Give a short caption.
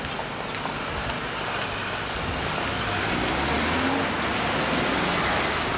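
Town-centre road traffic.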